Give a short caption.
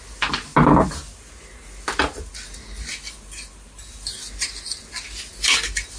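Irregular clicks, clinks and knocks of hand tools, small computer fans and aluminium heatsinks being handled and set down on a wooden workbench.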